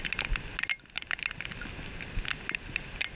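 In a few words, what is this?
rain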